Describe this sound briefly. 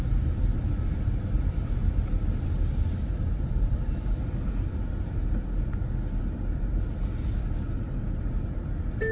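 Car driving slowly: a steady low rumble of engine and road noise, with no sharp events.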